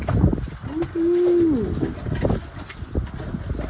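Wind buffeting the microphone over choppy water, with one drawn-out vocal sound about a second in that rises, holds and then falls in pitch.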